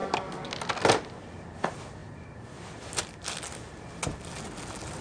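A few scattered soft clicks and light rustles, the loudest about a second in: small handling noises of someone moving about and fiddling with objects in a quiet room.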